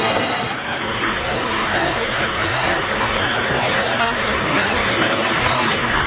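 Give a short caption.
Heavy tropical-storm rain pouring steadily onto a corrugated roof, with runoff spilling off the roof edge.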